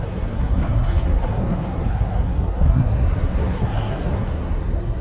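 Steady, loud rushing of wind and road noise on the microphone of a camera carried on a moving bicycle, strongest in the low rumble.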